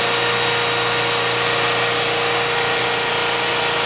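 GMP SG-1000/400 hydraulic surface grinder running, its spindle and hydraulic pump motors giving a steady hum with a constant whine over an even hiss.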